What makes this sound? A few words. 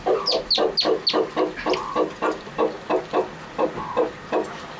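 chicken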